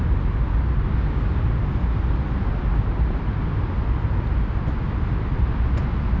Ascolto il tuo cuore, città. I listen to your heart, city, Chapter CLXXXIV - Valentino Park winter soundwalk in the time of COVID19": soundwalk, first recording of 2022.
"Valentino Park winter soundwalk in the time of COVID19": soundwalk, first recording of 2022.
Chapter CLXXXIV of Ascolto il tuo cuore, città. I listen to your heart, city
Sunday, January 9th, 2022. San Salvario district Turin, from Valentino park to home
Start at 5:26 p.m. end at 5:49 p.m. duration of recording 23’09”
The entire path is associated with a synchronized GPS track recorded in the (kmz, kml, gpx) files downloadable here: